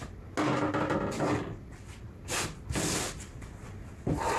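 A file being stroked by hand across the cutters of a chainsaw chain during sharpening: about five short scraping strokes at uneven intervals, with pauses between them.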